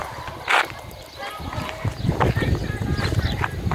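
Footsteps on a dirt path with handling noise from a handheld phone, irregular low thuds, and one short sharp rustle about three-quarters of a second in.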